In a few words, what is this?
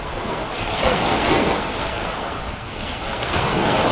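ocean waves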